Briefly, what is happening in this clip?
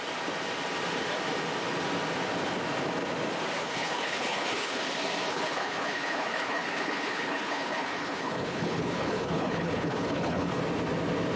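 Helicopter in flight heard from inside the cabin: a loud, steady rush of engine and rotor noise with a thin, steady high whine.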